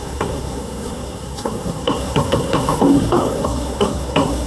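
The loose spindle shaft of a Harbor Freight Central Machinery 8-inch 5-speed bench drill press clicking and rattling in its housing as the chuck is worked by hand, a run of light irregular clicks that comes faster from about two seconds in. The rattle comes from a spindle shaft nut and adjustment screw left far too loose from the factory.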